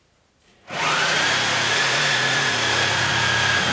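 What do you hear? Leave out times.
Reciprocating saw with a metal-cutting blade cutting through the nails between pallet boards, its motor whining steadily under a rough rattle of the blade.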